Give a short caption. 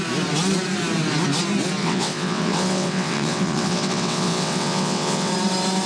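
A full start gate of two-stroke motocross bikes, 125s and 65 cc minis, revving together, many engines rising and falling in pitch at once.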